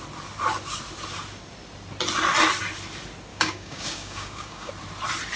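Plastic spoon stirring and scraping thick, glittery slime in a plastic bowl: a few faint scraping strokes, the longest about two seconds in, and a light click a little later.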